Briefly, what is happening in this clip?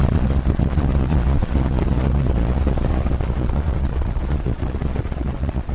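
A Johnson outboard motor pushes an aluminium jon boat along at speed, with heavy wind buffeting the camera microphone.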